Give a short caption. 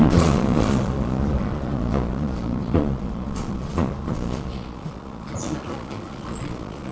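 Tram running on rails.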